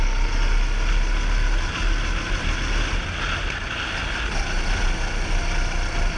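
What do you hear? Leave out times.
Go-kart engine running hard on track, its pitch climbing on the straights and sagging when the driver lifts.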